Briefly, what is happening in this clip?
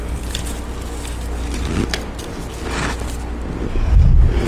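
Close-miked crackling and scraping of soft freezer frost as a gloved hand digs it out of a chest freezer and it is eaten, over a steady low hum.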